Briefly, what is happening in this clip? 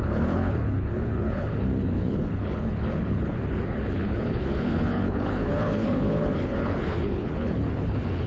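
Engine of a 4x4 race quad running hard under load, its revs rising and falling with the throttle over rough ground.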